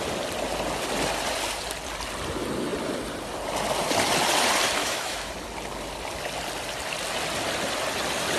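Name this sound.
sea waves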